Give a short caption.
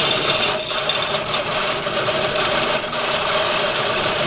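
Hand-cranked corn sheller being turned steadily, its mechanism grinding and rasping as it strips the kernels off an ear of field corn.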